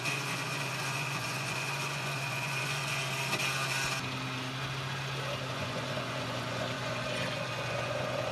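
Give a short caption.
Oster glass-jar countertop blender running steadily, pureeing roasted chiles, tomato and liquid into a smooth salsa.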